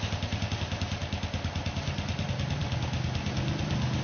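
Small four-stroke single-cylinder motorcycle engine idling low and steady with an even beat, running on a newly fitted carburetor. The idle is smooth and light, and its tone shifts slightly about halfway through.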